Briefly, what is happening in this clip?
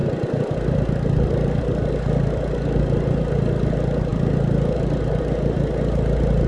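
Petrol pressure washer (water blaster) engine running steadily while the wall is being sprayed.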